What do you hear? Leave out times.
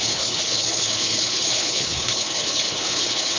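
Small shop vacuum running steadily, its exhaust blowing air through a hose to keep a tarp air bag inflated under a car.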